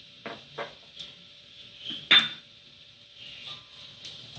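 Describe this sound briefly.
Wooden spatula knocking and scraping against a metal wok that holds cooking oil: a handful of sharp knocks.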